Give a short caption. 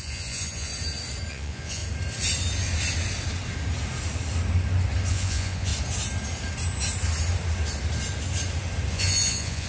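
CN freight train rolling past on the rails.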